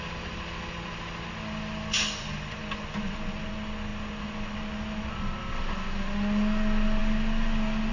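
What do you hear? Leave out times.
Caterpillar 930K wheel loader's diesel engine running under hydraulic load as the loaded bucket is lifted and tipped.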